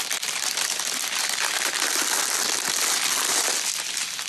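Clear plastic packaging of a diamond-painting kit's bundled drill bags being handled, crinkling continuously with many small crackles, busiest about halfway through.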